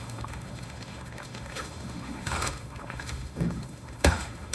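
Thick mutton curry being stirred with a metal ladle in a kadai, with wet sloshing of the gravy and a sharp knock of the ladle against the pan about four seconds in.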